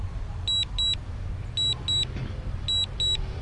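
High-pitched double beeps, one pair about every second, from a DJI Mini 2's return-to-home alert: the signal that the drone is flying itself back to the home point.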